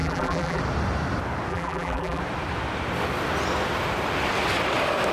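Steady city traffic ambience: an even, dull rumble that grows a little louder near the end.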